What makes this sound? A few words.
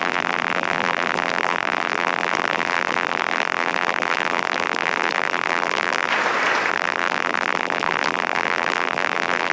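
applause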